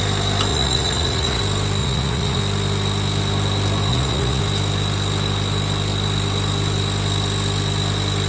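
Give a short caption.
Steady low hum of running workshop machinery.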